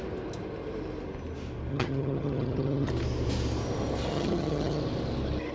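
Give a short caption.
Inside a moving city bus.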